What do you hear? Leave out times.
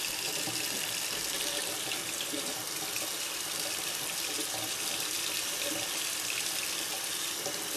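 Kitchen faucet running steadily into a stainless steel sink as a rack of pork ribs is rinsed and rubbed under the stream.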